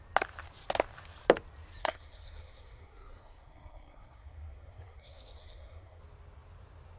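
Four footsteps, about half a second apart, followed by songbirds chirping and trilling faintly over a low steady forest background.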